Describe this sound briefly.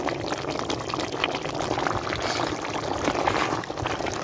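Karahi gosht in a clay handi on the heat, the thick gravy bubbling and sizzling steadily, with many small crackles as a spatula stirs through the meat.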